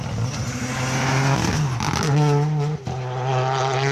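Rally car engine at full throttle on a closed country-road stage, swelling loudly as it comes past. About three seconds in there is a brief break at a gear change, and the engine then revs up again with rising pitch.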